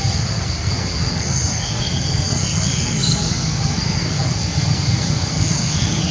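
Steady low outdoor rumble, with a few faint, short, high-pitched chirps now and then.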